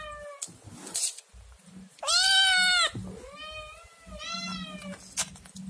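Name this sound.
kitten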